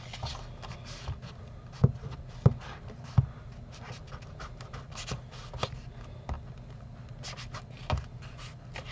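A nearly used-up glue stick rubbed across paper in short scraping strokes, with a few soft knocks as the stick or hands tap down on the paper and table.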